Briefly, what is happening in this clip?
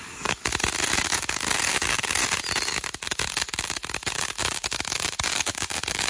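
Shotgun Fireworks 'Tiger Attack' fountain firework burning.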